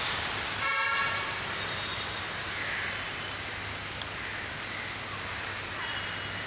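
A vehicle horn honks once, briefly, about half a second in, over a steady hum of street traffic.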